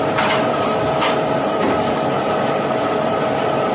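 Steady electrical whine of commercial kitchen machinery, with a few sharp clicks and knocks of utensils or containers in the first two seconds.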